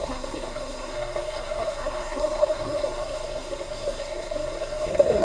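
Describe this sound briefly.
Scuba diver breathing underwater through a regulator.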